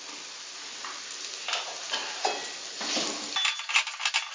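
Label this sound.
frying pan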